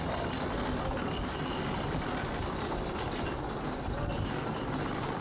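A hand trolley being pushed over concrete paving, its wheels rolling with a steady rattling rumble.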